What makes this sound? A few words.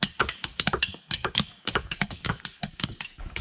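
clicking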